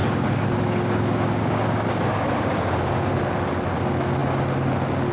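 Harley-Davidson Fat Boy's V-twin engine running steadily at cruising speed, with wind rushing past the rider.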